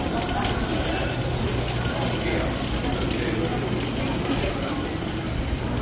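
Busy traditional street-market ambience: indistinct voices of shoppers and vendors over a steady low rumble.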